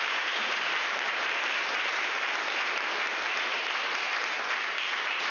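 An audience applauding steadily, fading out at the very end.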